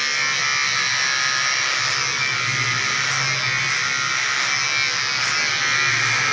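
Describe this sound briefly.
Electric hair clipper running steadily as it cuts the hair on the sides and back of the head, in a small tiled bathroom.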